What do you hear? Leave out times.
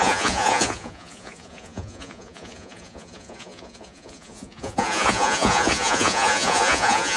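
Wooden spatula stirring and scraping around a nonstick pan of butter-sugar caramel base with cream just added, in quick rhythmic strokes.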